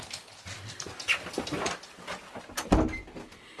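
Short dog sounds from a small dog amid scattered knocks, steps and handling noises in a hallway, with one heavy thump about three seconds in.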